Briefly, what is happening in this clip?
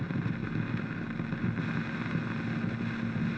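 Amplified drone from experimental handmade magnetic guitars played through amplifiers: a dense rumbling, hissing noise.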